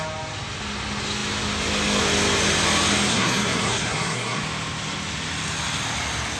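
Electric armature growler humming steadily with a rotary hammer's armature laid on it, a test for shorted windings. A short buzzing tone sounds about a third of half a second in, and a broad rushing noise swells in the middle and eases off.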